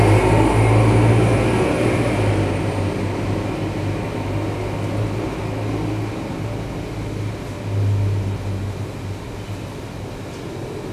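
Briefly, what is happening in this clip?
Live electroacoustic improvisation of field recordings and processed radio: a dense noise drone with a low hum and a thin high whistle.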